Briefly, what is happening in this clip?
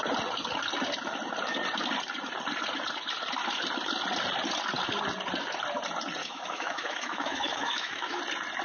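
Steady gushing and splashing of water: a stream of rain runoff pouring from above into a flooded street's standing water.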